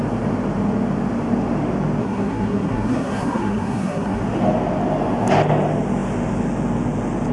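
Steady low background rumble, with one short sharp click about five seconds in.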